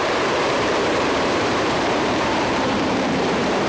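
A missile's rocket motor at liftoff: a steady, even rushing noise with no breaks.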